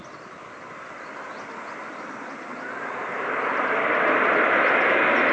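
Airbus A319-111's CFM56 turbofan engines on the landing rollout: a broad jet rush that builds slowly, then swells sharply about three and a half seconds in and holds loud.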